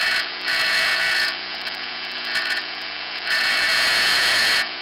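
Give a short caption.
Bench grinder running with a steady motor hum.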